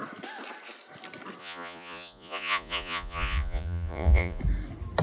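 Hands handling a raw duck and green apple slices in a wooden bowl: soft rubbing and light clicks, with low knocks from about three seconds in.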